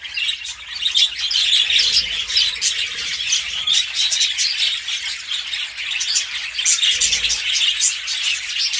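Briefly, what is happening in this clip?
A flock of budgerigars chattering.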